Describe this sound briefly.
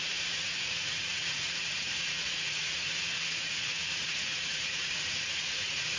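Compressed air escaping in a steady, unbroken hiss, with a low steady hum beneath it.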